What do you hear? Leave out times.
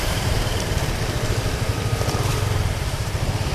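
Motorcycle running while being ridden.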